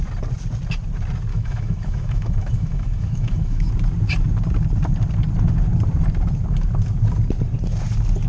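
Horse's hooves clip-clopping as it pulls a cidomo, a small horse-drawn cart, over a steady low rumble from the moving cart.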